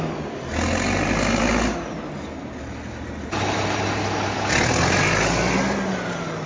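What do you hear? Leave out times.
Caterpillar D9 bulldozer's diesel engine revving up and down several times with loud bursts of throttle, while its exhaust stack blows dark smoke.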